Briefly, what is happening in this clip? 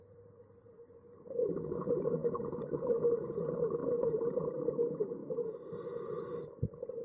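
A scuba diver breathing through a regulator, heard through an underwater camera housing.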